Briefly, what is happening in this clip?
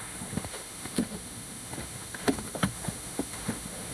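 A car idling.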